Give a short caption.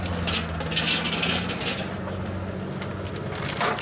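Engine running a homemade firewood processor's hydraulic splitter, its pitch sagging and recovering a few times under load. Logs are cracking and splintering as they are forced through an 8-way wedge.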